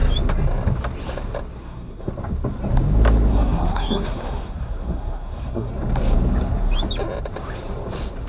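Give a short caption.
Car driving slowly, heard from inside through a dashcam.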